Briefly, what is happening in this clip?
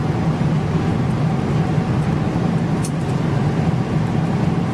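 Steady cabin drone of a Boeing 777-300ER in cruise, its GE90-115B engines and the airflow making a deep, even hum with a faint steady tone above it. A few faint clicks come and go.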